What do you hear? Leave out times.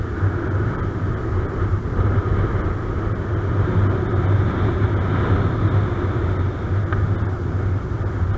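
Steady wind noise from airflow rushing over a paraglider pilot's camera microphone in flight in strong wind, with a faint steady high tone over the low rumble.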